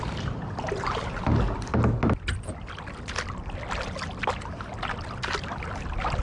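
Kayak paddling: a double-bladed paddle dipping and splashing through the water beside a plastic kayak, with three loud, sharp thuds about one to two seconds in and a few fainter ones later, over a steady low rumble.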